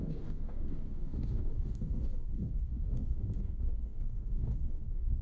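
Jeep Wrangler driving slowly over a bumpy dirt track, heard from inside the cab: a steady low rumble of engine and tyres, broken by frequent small knocks and rattles as it jolts over the ruts.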